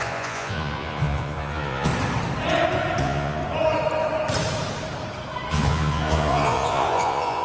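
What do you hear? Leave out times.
Volleyball rally in a large gym: the ball is struck again and again in sharp smacks from passes, sets and hits, while players' shouted calls ring out throughout.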